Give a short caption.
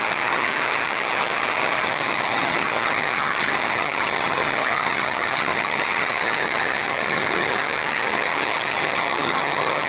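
Motorboat under way at speed: water rushing and splashing along the hull over a steady engine drone.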